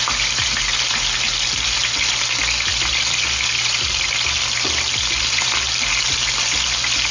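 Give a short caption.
Beef steak bites sizzling in hot oil in a skillet: a steady frying hiss with a few faint clicks.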